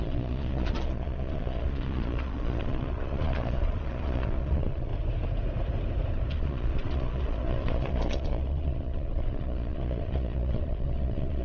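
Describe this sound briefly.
Steady rushing wind and rolling noise from a bicycle riding along a paved bike path, heavy in the low end.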